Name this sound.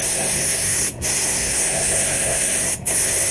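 spray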